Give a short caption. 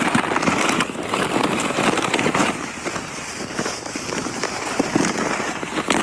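Snow crunching and crackling as it is pushed and churned up, a dense run of small crunches.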